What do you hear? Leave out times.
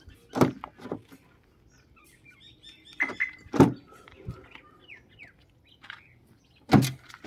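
Birds chirping, with a handful of sharp knocks and thunks from the car's doors and interior being handled. The knocks are the loudest sounds.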